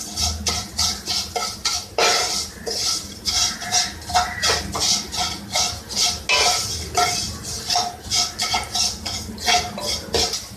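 A spatula stirring and scraping vermicelli around a nonstick kadai as it roasts in ghee over a low flame: irregular scrapes and taps against the pan, with a couple of louder knocks.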